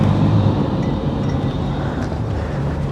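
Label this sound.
vehicle engine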